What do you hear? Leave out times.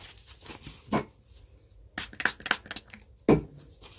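Paper tissues being torn and handled.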